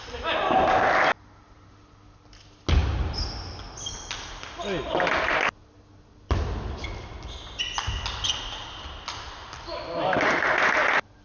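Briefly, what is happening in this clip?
Table tennis rallies in a large hall. The ball clicks rapidly off the bats and the table, and shoes give high squeaks on the court floor. Each rally ends in a loud shout, and the rallies are separated by brief gaps of near silence.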